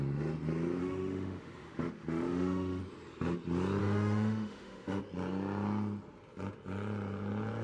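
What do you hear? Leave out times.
Heavy diesel trucks pulling away in convoy, engines revving up through the gears.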